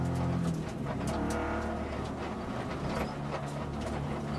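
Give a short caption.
In-cabin sound of a Peugeot rally car's engine under hard driving, its note rising and falling as the driver accelerates and lifts off.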